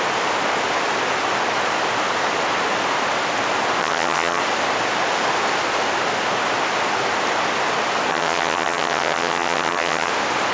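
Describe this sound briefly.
River rapids rushing over boulders: a steady, even sound of white water that does not change.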